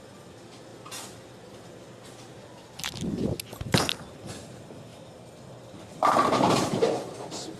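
A Roto Grip Exotic Gem bowling ball is released onto the lane with a sharp thud about four seconds in. It rolls down the lane and crashes into the pins a little over two seconds later, the loudest sound, with the pins clattering and dying away over about a second.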